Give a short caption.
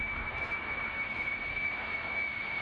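Boeing VC-25A (747-200) jet's four turbofan engines on landing approach: a steady deep rumble with a high engine whine that slowly falls in pitch as the aircraft passes.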